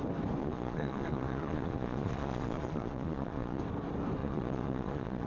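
Steady engine and road noise heard inside a transit bus cruising on a highway, with a faint constant hum under the rumble.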